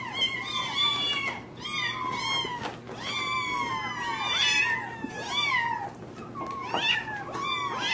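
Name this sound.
kitten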